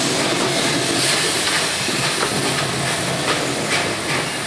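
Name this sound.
steam locomotive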